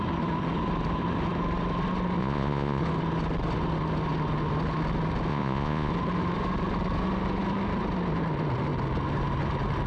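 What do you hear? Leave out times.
Mini ROK kart's 60cc two-stroke engine running at race speed, heard from onboard with wind noise on the microphone.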